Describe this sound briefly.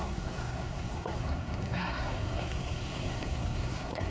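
Irregular sharp snaps, crackles and rustles of a potted hibiscus's root ball being pulled and untangled by hand, the pot handled as the roots come free.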